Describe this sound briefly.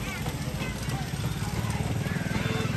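Several motor scooters running at low speed close by as they ride past, a steady low engine drone, with a crowd of people's voices talking over it.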